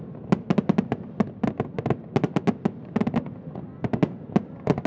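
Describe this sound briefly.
Fireworks display.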